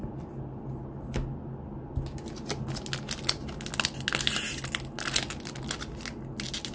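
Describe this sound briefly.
Foil wrapper of a trading-card pack being torn open and crinkled.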